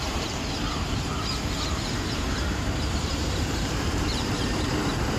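Mobile crane's engine running steadily under load as it lifts a tracked excavator, a low, even rumble. Faint bird chirps sound above it.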